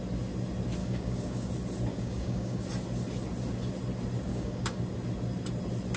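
Workshop ambience: a steady low mechanical hum with a few scattered light clicks and taps, the sharpest about five seconds in.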